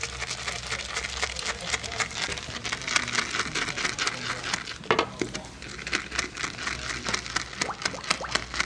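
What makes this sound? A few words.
water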